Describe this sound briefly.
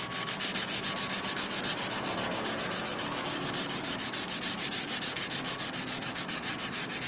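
Hand sharpening of a forged steel billhook.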